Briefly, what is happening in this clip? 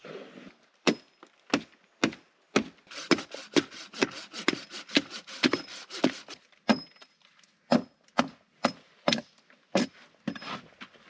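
Wood being chopped.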